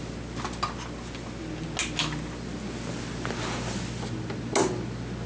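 A few light clicks and knocks, then one sharp click about four and a half seconds in, over a faint steady low hum: the front-panel controls of a 1971 Zenith colour television being handled and the set switched on.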